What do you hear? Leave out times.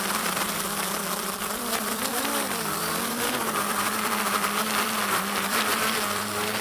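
Quadcopter's electric motors and propellers buzzing steadily as heard from the camera on board, the pitch wavering up and down with the throttle.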